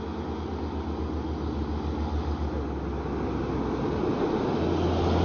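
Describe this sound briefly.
Hino diesel trucks driving past one after another, their engines running steadily with a deep drone.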